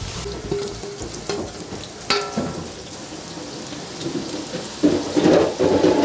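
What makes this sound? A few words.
frying food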